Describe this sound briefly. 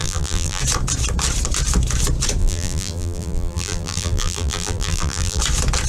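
Tarot cards being shuffled by hand: a rapid, irregular run of card clicks and flicks with a few short lulls.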